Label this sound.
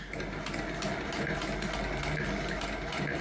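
sewing machine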